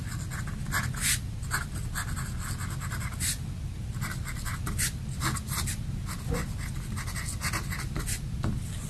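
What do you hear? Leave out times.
A fountain pen's nib scratching across notebook paper as it writes, in faint short strokes that come in quick runs.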